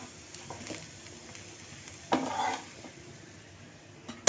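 Steel spatula working a dosa loose from a hot iron tawa: a faint sizzle, a short scrape about halfway through, and a sharp metal clink near the end.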